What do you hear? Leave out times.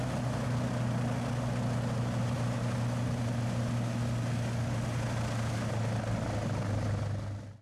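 Single-engine hovercraft running, with its lift fan and twin 8 ft variable-pitch propellers turning. It makes a steady loud drone with a strong low-pitched engine tone.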